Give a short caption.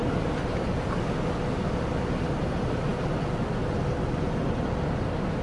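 Car ferry's engine running under way over water wash.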